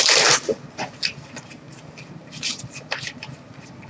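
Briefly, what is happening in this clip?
Hockey trading cards being handled and sorted.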